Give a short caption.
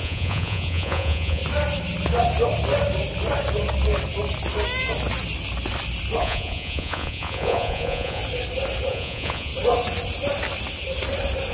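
Steady high-pitched drone of insects, with footsteps on a paved path.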